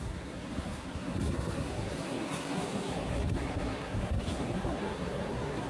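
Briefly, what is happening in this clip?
Electric floor fan running.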